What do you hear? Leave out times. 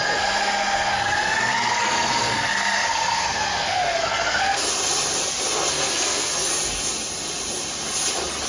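Pressure washer spraying water onto a car's body.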